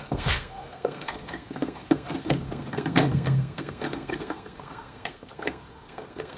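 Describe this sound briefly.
Irregular small clicks, taps and scrapes of a metal tower CPU heatsink and its mounting hardware being handled and seated onto the bracket while the screws are lined up.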